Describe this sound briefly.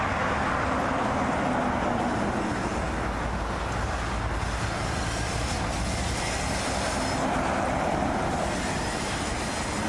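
Road rumble and wind noise from inside a car driving alongside a freight train.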